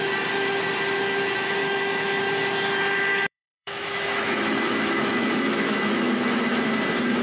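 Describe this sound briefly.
Metal lathe running with a steady whine while a parting tool cuts through a spinning bearing tube to split it in two.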